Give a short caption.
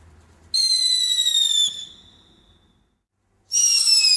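Whistles from firework Catherine wheels.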